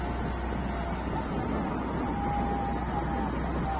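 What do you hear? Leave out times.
Fishing boat's engine running steadily under way, a constant drone and hum.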